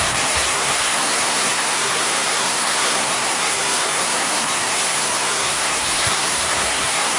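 Steady hiss of room and recording background noise, even throughout, with no clear foreground sound.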